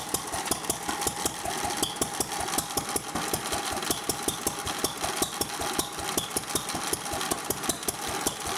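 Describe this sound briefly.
Fairbanks-Morse ZC-52 3 hp single-cylinder oil field engine running steadily under its governor.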